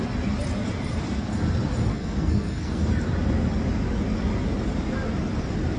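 Steady low rumble of city street noise, with traffic going by in the background.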